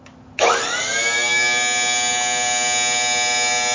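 Power Gear leveling system's electric hydraulic pump motor starting about half a second in, its whine rising briefly in pitch and then running steady as it drives the jacks through a full retraction, part of purging air from the hydraulic lines.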